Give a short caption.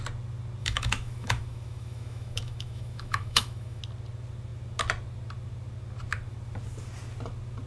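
Typing on a computer keyboard.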